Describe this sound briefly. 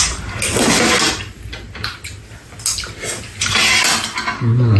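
Eating with metal spoons from a pan and bowls: spoons clinking and scraping on the dishes, mixed with chewing and slurping of stir-fried octopus, in short irregular bursts.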